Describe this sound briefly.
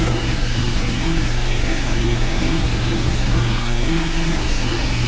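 Steady hum and rushing noise inside an air-conditioned Indian Railways Garib Rath sleeper coach.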